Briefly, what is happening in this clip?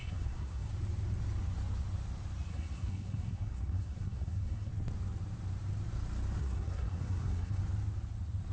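Auto-rickshaw engine running as the three-wheeler drives through city traffic, heard from inside the open cab as a steady low rumble.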